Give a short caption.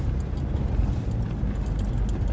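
Steady engine and road rumble heard inside a moving Ford's cabin.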